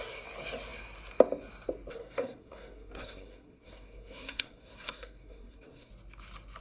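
Scattered light clicks and scrapes over a faint hiss, the sharpest click about one and a half seconds in.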